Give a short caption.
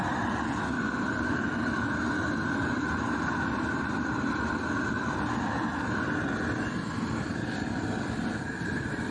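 LPG gas torch running steadily, its flame played over a steel bicycle frame to burn the paint off.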